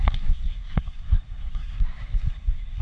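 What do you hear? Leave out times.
Specialized Turbo Levo electric mountain bike ridden fast over rough, boggy ground: a steady low rumble with frequent sharp knocks and rattles as the bike jolts over bumps.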